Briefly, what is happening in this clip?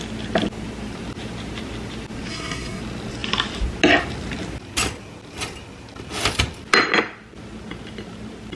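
Metal fork mashing avocado against a wooden cutting board.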